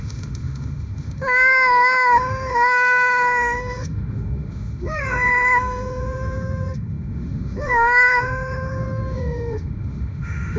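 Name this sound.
cat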